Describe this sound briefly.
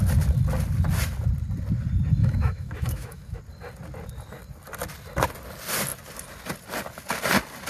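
Goldendoodle panting while it tugs at a foil balloon.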